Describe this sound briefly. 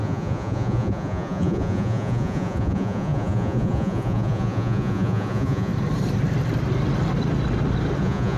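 Steady low engine drone and road noise from a moving road vehicle, with the sound of the surrounding street traffic.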